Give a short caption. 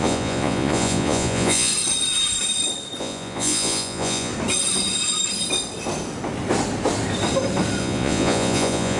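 Freight train arriving slowly, a steady rumble of wheels on rail with some clickety-clack, its wheels squealing again and again in high shrill stretches.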